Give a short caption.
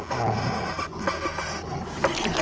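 Dog panting and snuffling in irregular bursts, with rustling and scraping close to the microphone.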